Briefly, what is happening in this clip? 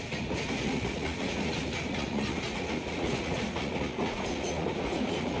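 Steady, loud rail noise of trains running on parallel tracks: steel wheels clattering over rail joints over a continuous rumble as the LTT–Coimbatore Express accelerates alongside.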